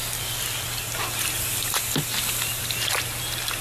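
A long-handled tool stirring a wet mix of bentonite clay and water in a plastic wheelbarrow: a few short knocks and scrapes, the two clearest about two seconds in, over a steady low hum.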